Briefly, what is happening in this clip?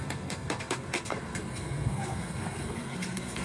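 Workshop noise.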